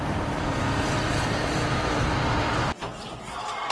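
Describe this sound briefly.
Subway train pulling into an underground station.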